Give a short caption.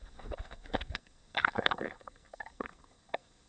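Camera in a waterproof housing plunged into the sea: rumbling and knocks from handling.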